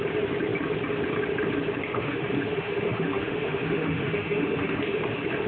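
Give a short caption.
Tap water running steadily from a bathroom faucet into the sink, with scattered small ticks and splashes as a cat drinks and paws at the stream.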